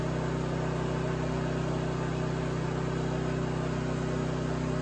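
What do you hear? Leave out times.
Champion dual-fuel portable generator's small engine running steadily on propane, at an even speed with a constant drone. It now starts and keeps running on propane because its faulty propane regulator has been replaced.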